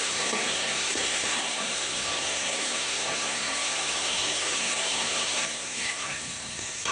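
Hot ghee and whole spices sizzling in a large metal pot as raw long-grain rice is poured in from a steel bowl and scraped in with a spoon, with a few small clicks of grains and spoon. The sizzle eases about five and a half seconds in, and a short sharp knock comes near the end.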